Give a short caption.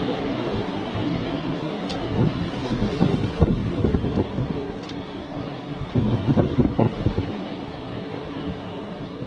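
Strong gusting wind buffeting the microphone in irregular surges, over the steady noise of an Antonov An-124's four turbofan engines as it lands.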